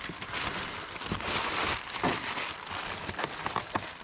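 Crumpled packing paper crinkling and rustling as hands pull it out of a cardboard box, a continuous irregular crackle.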